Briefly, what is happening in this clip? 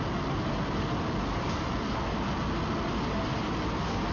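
Turbocharged Suzuki Hayabusa motorcycle being ridden, heard through its onboard camera's microphone as a loud, steady rush of noise with no clear engine note.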